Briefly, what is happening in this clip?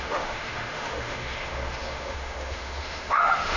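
A dog barking.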